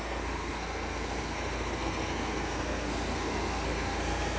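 Heavy vehicle engine idling steadily, a continuous low drone with no change in speed.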